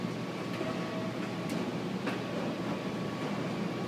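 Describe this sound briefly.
Steady mechanical drone of a subway-station escalator running.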